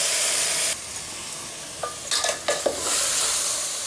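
Chopped tomatoes sizzling in hot oil in a metal pot as they are stirred in. The sizzle drops suddenly about a second in. A few sharp scrapes and clinks of a metal spoon against the pot come between two and three seconds in, then the sizzle picks up again.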